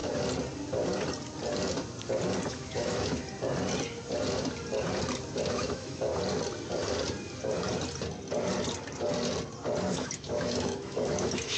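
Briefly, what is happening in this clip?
Top-loading washing machine agitating a load of clothes in water.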